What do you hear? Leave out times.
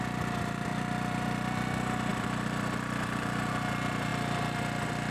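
Briggs & Stratton Q6500 inverter generator's 306cc overhead-valve four-stroke engine running steadily at a constant speed.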